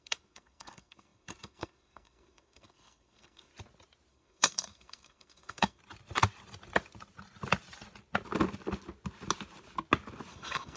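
Cardboard shipping case being opened by hand: faint scrapes and clicks as a box cutter works the packing tape, then, from about four and a half seconds in, louder cardboard flaps being pulled open and plastic blister-carded toy cars rustling and clicking against each other as they are handled.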